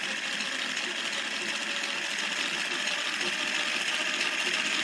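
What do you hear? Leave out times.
Small electric motor and plastic gear train of a homemade centrifugal-drive model car whirring steadily, spinning its weighted discs. Its whine slowly rises in pitch and grows louder.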